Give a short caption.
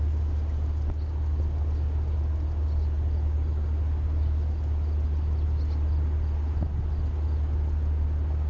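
A loud, steady low rumble throughout.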